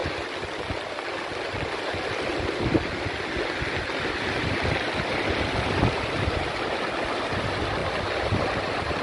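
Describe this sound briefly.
Floodwater running steadily over a street and plaza.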